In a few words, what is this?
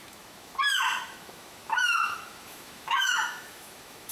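parrot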